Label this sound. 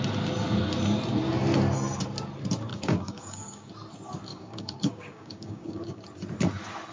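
drill switch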